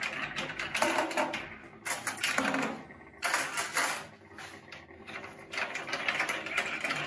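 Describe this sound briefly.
Clamp knobs on the stainless lid of a Smokaroma pressure smoker being spun loose by hand after cooking. The sound comes in several bursts of clicking and rattling.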